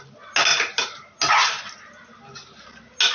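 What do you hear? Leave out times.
A spoon scraping and knocking against the pressure cooker's pot as mutton pieces are stirred and fried in masala. There are about seven sharp scrapes and clanks at uneven intervals.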